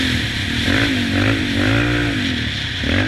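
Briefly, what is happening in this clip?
Single-cylinder four-stroke engine of a 2006 Yamaha Raptor 350 quad running under a changing throttle as it is ridden, its pitch rising and falling again and again.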